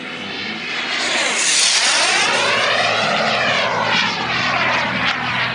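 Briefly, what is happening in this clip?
Radio-controlled model jet with a tuned P180 gas turbine making a fast pass.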